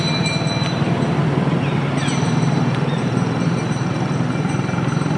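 A steady low rumble with a rapid flutter, with a few faint high chirps over it.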